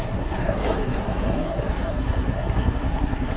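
Suzuki V-Strom motorcycle's V-twin engine running steadily under way, heard from on the bike with road and wind noise.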